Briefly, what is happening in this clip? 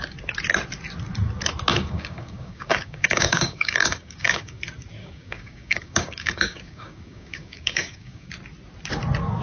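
A kitten chewing and smacking its mouth close to the microphone, with irregular crunchy clicks and short pauses between bites.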